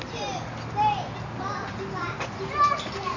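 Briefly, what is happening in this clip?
Children playing at a playground: several short, high-pitched calls and shouts from kids' voices, no words clearly spoken.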